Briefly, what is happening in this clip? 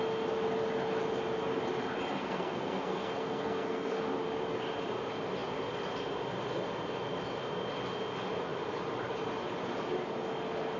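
Whirlpool tub running: the steady hum of its pump with the rush of bubbling water from the jets.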